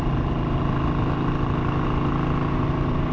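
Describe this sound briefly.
1991 Harley-Davidson FXLR's Evolution V-twin running steadily at highway cruising speed, with wind and road noise over it.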